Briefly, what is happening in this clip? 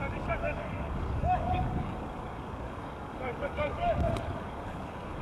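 Soccer players shouting short calls to each other over a steady background hiss.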